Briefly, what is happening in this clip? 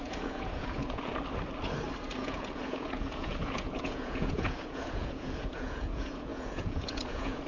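Mountain bike rolling over a dirt race trail: steady tyre and drivetrain noise, with scattered clicks and rattles over bumps and a low rumble of wind on the microphone.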